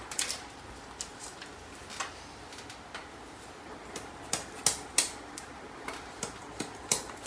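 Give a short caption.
Sharp clicks and taps of bamboo and a steel blade as bamboo strips are split and shaved by hand: a few scattered ones.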